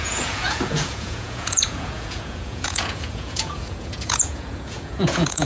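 White-faced capuchin monkeys giving short, sharp, high-pitched squeaks, one about every second or so from one and a half seconds in. The last squeak is the loudest and has a lower rasping sound beneath it.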